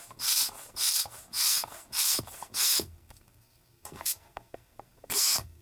fietspomp studio
studio-recording of pumping air with a bicyclepump